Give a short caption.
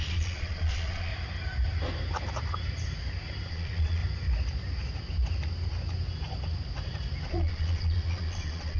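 Insects trilling steadily on one high pitch, over a low, uneven rumble with frequent bumps and scattered small clicks and rustles.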